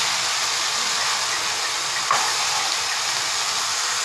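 Minced beef and onion filling sizzling steadily in a frying pan as a spoon stirs it, with one sharp knock of the spoon against the pan a little past two seconds in.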